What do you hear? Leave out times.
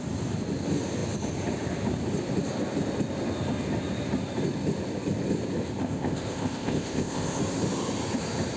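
Frecciargento Pendolino high-speed trainset running past along the platform: a steady rumble of wheels on rail and carriages rolling by.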